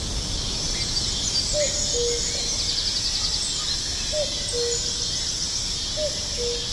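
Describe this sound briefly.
Woodland ambience: a steady high-pitched buzz of cicadas, with a common cuckoo calling its two-note "cu-ckoo".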